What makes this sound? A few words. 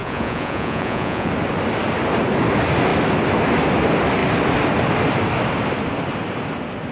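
ocean surf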